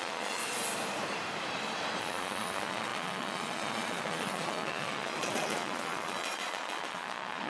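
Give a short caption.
CN double-stack intermodal freight train rolling past, its well cars' wheels clattering over the rail joints in a steady, loud rumble.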